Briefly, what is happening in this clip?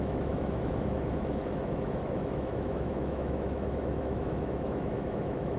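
Freight train rolling slowly through a yard during shunting, with a steady rumble of wheels and running gear.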